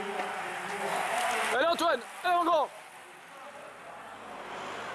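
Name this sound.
car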